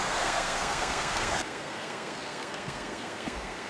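Forest ambience: a steady rush like running water cuts off sharply about one and a half seconds in, leaving quieter background with a few faint, short high chirps of small birds.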